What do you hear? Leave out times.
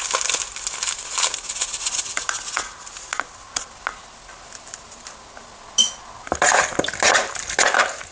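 A metal spoon stirring spice-dusted raw seafood (shrimp, mussels, squid rings and fish pieces) in a bowl.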